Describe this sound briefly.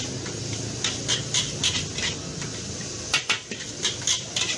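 Metal spatula clanking and scraping against a steel wok as rice is stir-fried, in irregular clusters of sharp strikes over a steady background of frying.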